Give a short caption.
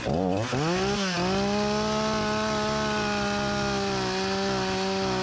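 Two-stroke Echo chainsaw cutting into a wooden block.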